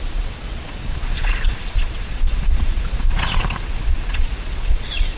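Creek water sloshing and splashing in short bursts around a wader, twice clearly about a second and a half and three seconds in, over irregular low thumps.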